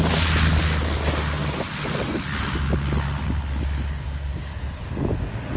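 Twin-engine Aero Commander at full takeoff power, rolling down the runway, lifting off and climbing away. Its steady engine drone carries throughout, while the high rushing hiss fades as it pulls away. Wind buffets the microphone.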